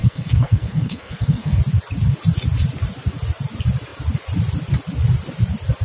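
Insects, crickets or cicadas, keeping up a steady, high, even drone, over a low uneven rumble, with a sharp click about half a second in.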